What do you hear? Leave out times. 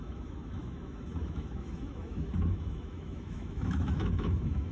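Subway train heard from inside the car as it rolls slowly along an elevated platform.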